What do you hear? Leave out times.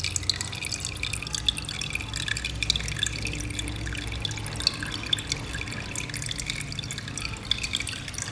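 Water from a DIY plastic-bottle waterfall filter dripping and trickling through its holes into the aquarium below: a steady patter of many small drips and splashes.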